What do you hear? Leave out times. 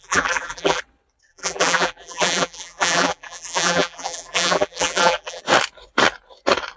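Hard ice being bitten and chewed close to a clip-on microphone.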